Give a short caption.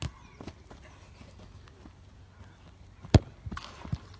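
Football being touched and tapped with the feet on artificial turf during dribbling feints: a few sharp, irregularly spaced knocks.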